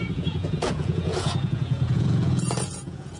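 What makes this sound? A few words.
engine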